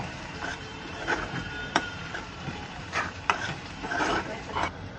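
A metal ladle scraping and knocking against a metal kadhai as onions and green chillies are stirred in hot oil, in about six irregular strokes over a steady frying sizzle.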